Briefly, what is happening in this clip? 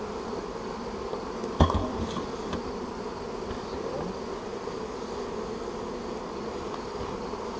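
Honey bees buzzing steadily in a dense hum around an open hive, the colony stirred up after being disturbed.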